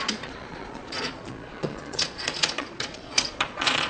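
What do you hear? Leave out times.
Loose plastic Rubik's Cube pieces clicking and clattering as they are picked up and set down on a tabletop, in irregular light knocks.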